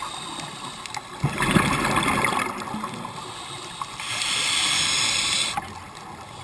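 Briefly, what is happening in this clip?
Scuba diver breathing through a regulator underwater.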